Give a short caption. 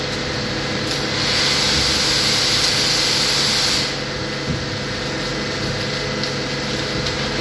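Steady machine hum with the scattered knocks, clicks and low thumps of a butcher's knife and a hanging veal leg being worked on the hook during deboning.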